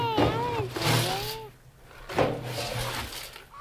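A red plastic scoop digging into dry seed-and-grain chicken feed in a galvanized metal can, the feed rustling and hissing in two bursts. A short high-pitched call rises and falls twice during the first scoop.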